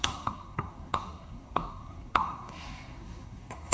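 The end of a metal spoon docking a pie crust: a series of short, irregularly spaced taps as it pokes through the dough and strikes the pie pan beneath, coming less often toward the end.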